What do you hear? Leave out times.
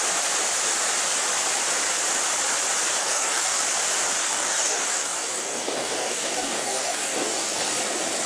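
Water spilling over a low stone weir on a stream.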